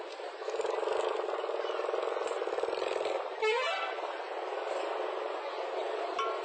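Steady street traffic noise with vehicle engines running, and a brief rising tone about three seconds in.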